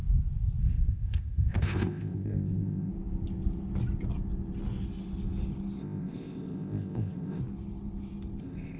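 Bass boat's bow-mounted electric trolling motor starting about one and a half seconds in, after a couple of sharp clicks, then running with a steady hum over a low rumble.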